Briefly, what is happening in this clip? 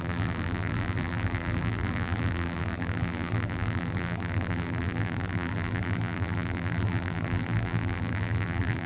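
River water rushing over a low ledge of rocks in a small cascade: a steady, even rush with no change in strength.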